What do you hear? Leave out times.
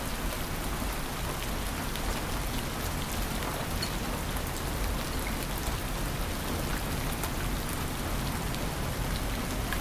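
Hard, near-freezing spring rain falling steadily, with many single drops ticking on nearby surfaces.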